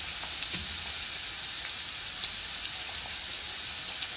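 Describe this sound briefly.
Batter-coated fish pieces deep-frying in very hot oil in an iron karahi.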